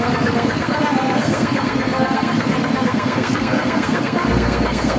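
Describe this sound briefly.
A coconut half being scraped rapidly against the serrated blade of a bench-mounted coconut grater (kudkuran). It makes a fast, even rasping that sounds like a small engine running.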